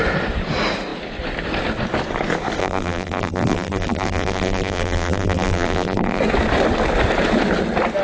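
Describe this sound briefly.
Mountain bike descending a rocky trail at speed: tyres rolling and crunching over rock and dirt, with frequent knocks and rattles from the bike, and wind buffeting the microphone.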